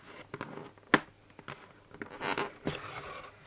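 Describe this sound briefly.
Cardboard mailer box being opened by hand.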